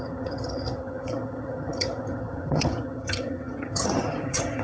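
A few sharp clicks and crackles from cooked shell-on seafood being handled and eaten by hand, the loudest about halfway through, over a steady low hum.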